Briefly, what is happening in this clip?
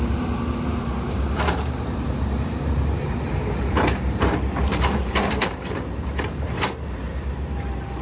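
Caterpillar 320D hydraulic excavator running steadily as it digs, its diesel engine and hydraulics working the arm and bucket.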